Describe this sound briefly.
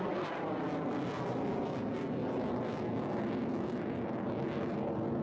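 Mitsubishi F-15J fighter's twin F100 turbofan engines running at high power during a display manoeuvre.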